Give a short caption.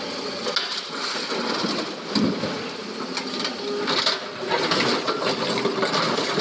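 Hydraulic crawler excavator running while its steel bucket digs and scrapes through broken quarry rock, stones grinding and clattering.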